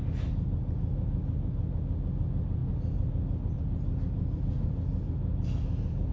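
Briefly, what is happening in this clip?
Diesel railcar idling at a standstill, heard from inside the car: a steady low rumble with a faint steady hum. Three short hisses of air break through.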